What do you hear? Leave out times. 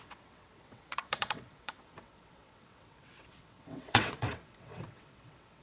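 Key and trackpad clicks on a MacBook Air.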